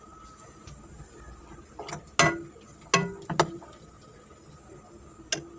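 Steel ladle clinking against the cooking pot as the soup is stirred and ladled: five sharp clinks with a short ring, four of them between about one and a half and three and a half seconds in and one near the end.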